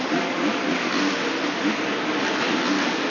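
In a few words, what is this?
motorcycle engines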